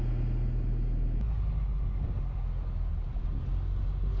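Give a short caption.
Diesel engine of a Stryker-based Sgt Stout air defense vehicle running steadily.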